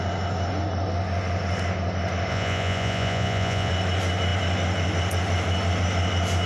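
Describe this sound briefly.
Diesel locomotive running as it hauls a passenger train past, its steady engine hum growing louder as it approaches, with a steady high-pitched squeal from the wheels.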